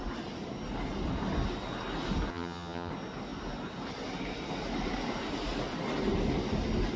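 LNER Azuma passenger train rolling slowly past close by, a steady rumble of wheels on the rails.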